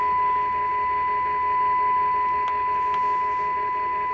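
Steady 1 kHz test tone, with a hiss beneath it, from the TV's speaker: the audio on the Sencore VG91 video generator's channel 3 signal, heard now that the set's tuner has locked onto it.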